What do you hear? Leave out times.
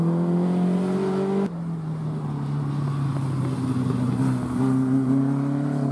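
Škoda rally cars, a Felicia and older Škoda 120-series saloons, driven hard past one after another: engines revving, their pitch climbing and dropping with each gear change. The engine sound changes abruptly several times as one car gives way to the next.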